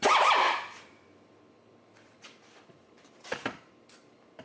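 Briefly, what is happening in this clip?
Pneumatic sanding tool.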